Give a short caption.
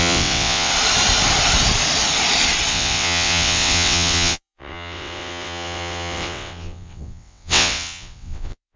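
Pressure washer jet spraying water onto the muddy steel body of a John Deere 675B skid steer.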